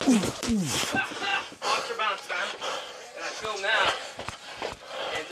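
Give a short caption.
Boxing gloves striking a freestanding heavy bag in a run of punches, heard as short sharp thuds scattered through, under a voice.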